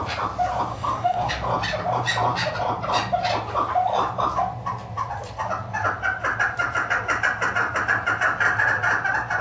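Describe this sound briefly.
Female chukar partridge calling: a fast, unbroken series of repeated chuck notes.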